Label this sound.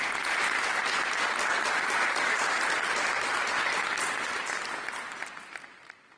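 applause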